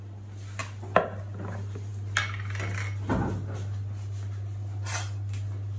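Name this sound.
kitchen utensils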